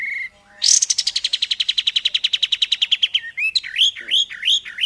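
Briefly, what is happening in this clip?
Kapas tembak (olive-winged bulbul) singing in its cage.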